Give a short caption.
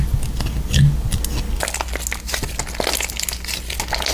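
Slime being worked by hand. First many small crunchy clicks as a fluffy slime packed with marshmallow and bead toppings is poked.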